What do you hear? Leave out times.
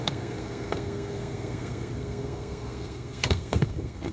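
Steady low hum of the Holden Commodore's 3.0 L V6 idling during a parts test.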